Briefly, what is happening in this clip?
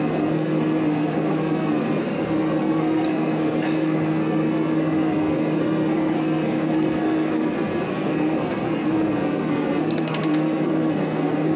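Airbus A321 cabin with its CFM56-5B engines running at idle during taxi: a steady hum with a low drone and a slightly wavering tone, and no spool-up for take-off.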